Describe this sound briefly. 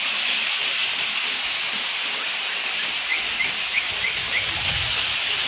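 Steady rush of water falling from a small waterfall and spout into a stream pool, a constant even hiss.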